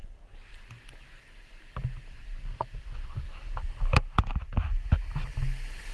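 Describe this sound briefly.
Water rushing and splashing down a waterfall, close to the camera, with a steady low rumble.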